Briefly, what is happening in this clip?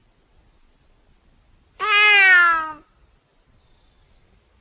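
Puma (cougar) calling.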